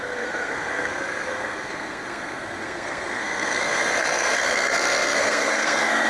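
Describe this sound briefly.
Blue tractor towing a large high-sided trailer drives up and passes close by.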